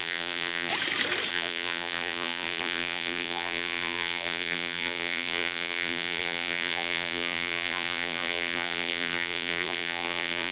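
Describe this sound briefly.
Steady wet trickling and crackling of a mass of live catfish fry wriggling in a plastic colander.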